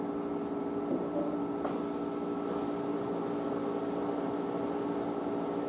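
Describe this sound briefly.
Laundry machine running with a steady hum of several tones.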